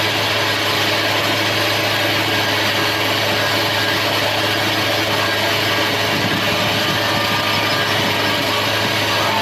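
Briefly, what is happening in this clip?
Hyundai wheeled excavator's diesel engine running at steady revs while it digs, a constant low drone with no rise or fall in pitch.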